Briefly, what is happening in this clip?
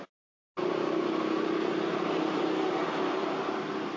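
A steady mechanical hum over a haze of outdoor background noise.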